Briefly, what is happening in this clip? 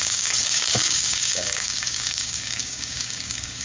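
Cumin seeds, curry leaves and garlic sizzling and crackling in hot oil in a skillet, spices being tempered for dal.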